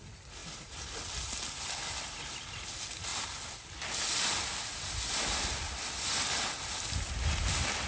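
Dry corn stalks and leaves rustling and crackling as they are pulled and gathered by hand, louder from about halfway through. A low rumble underneath grows stronger near the end.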